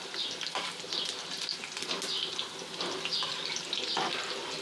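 Cumin seeds sizzling and crackling in hot oil with frying green chillies and garlic, a dal tadka being tempered, with a steady hiss and scattered sharp pops.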